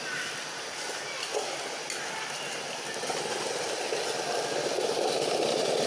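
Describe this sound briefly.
Outdoor ambience with a steady hiss and scattered small clicks.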